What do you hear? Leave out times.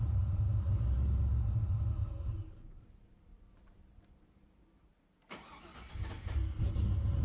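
A 6.0 L LS V8 in a Chevrolet Silverado being started.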